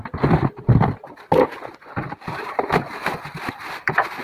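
A cardboard box being opened and an instant gas water heater lifted out of it: irregular rustling of cardboard and plastic wrapping, with knocks and thumps, the loudest about a second in.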